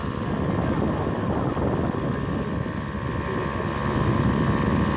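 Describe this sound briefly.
Motorcycle engine running under way on a rough dirt track; its note climbs, drops off and picks up again several times as the throttle changes.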